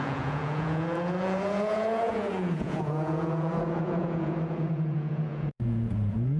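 2007 Lotus Exige S's supercharged four-cylinder engine with a loud exhaust, accelerating past the roadside. The pitch climbs for about two seconds, falls back and then holds steady as the car drives away. Near the end the sound cuts to the engine running at lower revs, heard from inside the roofless cabin.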